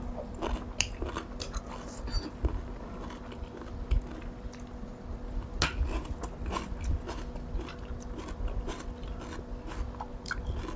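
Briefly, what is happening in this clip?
A person chewing and crunching raw vegetables close to the microphone, with many small sharp mouth clicks and smacks. A steady low hum runs underneath.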